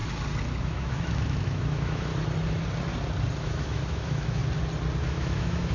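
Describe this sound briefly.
Steady low outdoor rumble.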